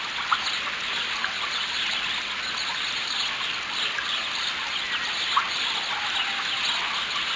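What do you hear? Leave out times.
Steady trickling of water, with short bird chirps and calls scattered irregularly over it.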